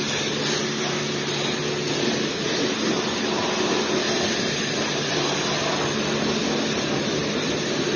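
Steady machine noise of a self-service car wash: pump equipment running with a low hum under an even hiss.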